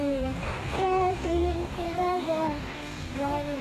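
A child's voice singing wordless held notes, several in a row stepping up and down in pitch, with a low rumble underneath during the first half.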